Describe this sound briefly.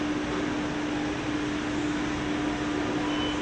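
Steady mechanical hum with one constant low tone under an even rushing noise, and a few faint clicks.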